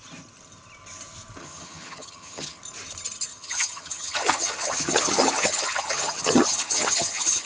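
A large tiger trout thrashing at the water's surface beside the boat as it is brought to the landing net: loud, irregular splashing that starts about four seconds in after a quiet opening.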